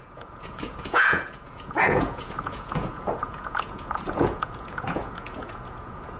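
Maltese puppy giving short high-pitched barks, the loudest three in the first two seconds, followed by a few fainter yips.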